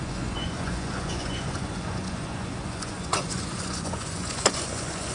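A metal template frame scraping as it is pushed along wet plaster of Paris in a corrugated ceiling-strip mould, over a steady low background rumble, with two sharp clicks in the second half.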